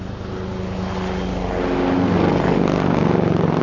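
Eurocopter Tigre attack helicopter flying in, its rotor and engines growing louder to a peak about three seconds in.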